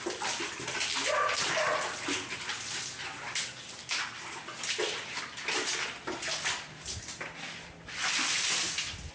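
Water poured from a plastic bucket, splashing and running over a tiled floor and a potted plant in uneven surges. A dog yelps a few short times.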